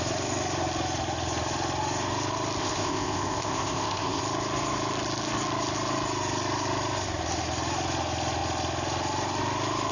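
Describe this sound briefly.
ATV engine running while being ridden.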